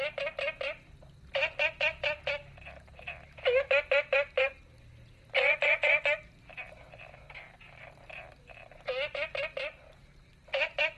綠屋民宿, Puli Township - ecological pool
Small ecological pool, All kinds of frogs chirping
Puli Township, Nantou County, Taiwan, 10 June 2015